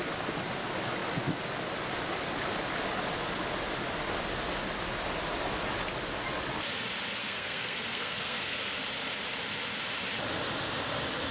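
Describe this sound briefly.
Debris flow, a slurry of mud and stones, rushing down a mountain torrent channel with a steady, loud roar of noise.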